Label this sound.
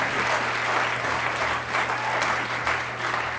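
audience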